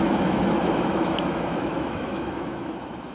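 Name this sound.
diesel locomotive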